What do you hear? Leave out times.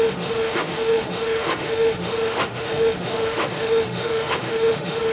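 Canon Pixma TS3720 inkjet printer printing a page.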